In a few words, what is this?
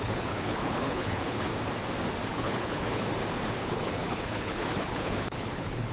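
waterfall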